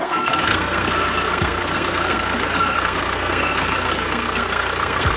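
A small motor running steadily, with a thin high whine over a low hum.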